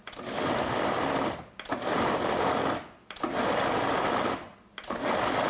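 Breville Sous Chef food processor pulsed in four runs of about a second and a half each, the motor and blade starting and stopping with short breaks between, as it churns cubed cream cheese, sugar and Oreo crumbs into a smooth filling.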